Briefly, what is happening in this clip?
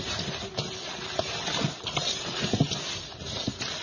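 Hands tossing and mixing raw offal chunks in a large enamel basin: irregular wet slaps of meat and knocks against the enamel.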